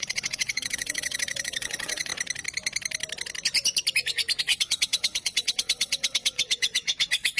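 Lovebird's 'ngekek': a long, rapid chattering trill of shrill notes at about ten a second, growing louder a little under three and a half seconds in.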